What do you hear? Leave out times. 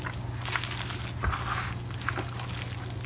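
Plastic spatula stirring hot cooked rice with sausage and olives in a plastic bowl: soft squishing and scraping.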